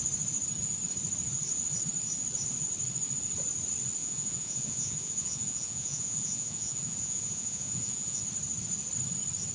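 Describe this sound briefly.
Insects singing: a steady high-pitched trill that never breaks, with a faster pulsing chirp just beneath it, over a low rumble.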